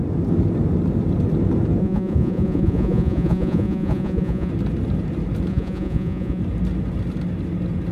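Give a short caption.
Boeing 737 engine and airflow noise heard from inside the passenger cabin around landing: a loud, steady rumble with low hums that slowly eases off.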